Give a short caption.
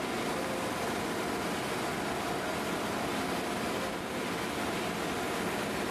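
Water spraying and streaming over a car's glass, a loud steady rushing.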